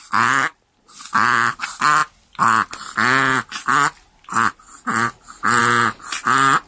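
Chihuahua reverse sneezing: a run of about a dozen short, honking snorts drawn in through the nose, roughly two a second. Reverse sneezing is common in short-nosed breeds, and the owner says it feels like fluid pooled deep in the nose.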